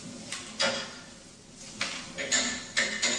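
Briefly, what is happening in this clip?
Scattered knocks and clatters from a film soundtrack played over a hall's speakers.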